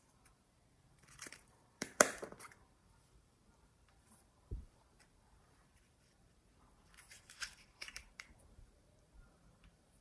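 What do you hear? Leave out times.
Hands handling small plastic containers of slime add-ins: a few sharp clicks and taps.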